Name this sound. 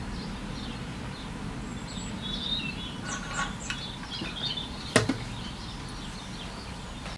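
metal clicking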